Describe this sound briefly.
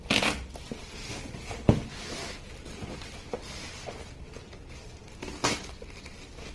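A plastic-wrapped parcel being slit with a utility knife and pulled open: irregular crinkling and tearing of the plastic wrap, with sharp crackles now and then.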